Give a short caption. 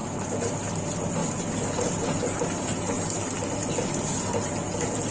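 Chicken korma in yoghurt gravy sizzling steadily in a nonstick kadai, while a wooden spatula gently stirs it, making soft scrapes and faint ticks against the pan.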